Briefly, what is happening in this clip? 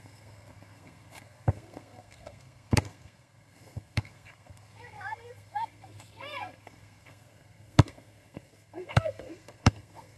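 Basketball bouncing on an outdoor court.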